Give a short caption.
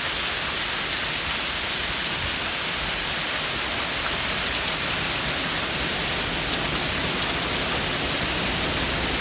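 Steady rain falling on the trees and ground, an even hiss without a break.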